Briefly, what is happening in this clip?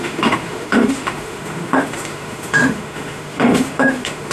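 A metal spoon stirs pork-skin chicharon frying in oil in a metal wok, with repeated quick clinks and scrapes against the pan over a steady sizzle.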